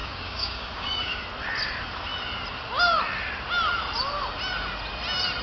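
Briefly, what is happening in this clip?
Black-tailed gulls calling: a running series of short, arched cries from several birds, some high-pitched and some lower.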